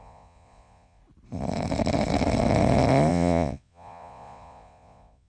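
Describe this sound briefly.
Sleeping puppy snoring.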